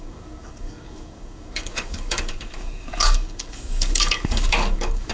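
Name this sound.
cable connector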